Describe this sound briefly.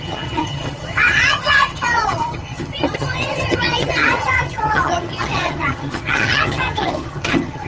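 Children's high-pitched voices calling out and chattering.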